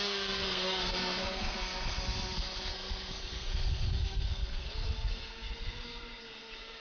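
Radio-controlled speedboat's motor whining at speed as it passes close by with a hiss of spray, then fading as it runs away across the water. The whine drops slightly in pitch as it passes and steps up a little about five seconds in.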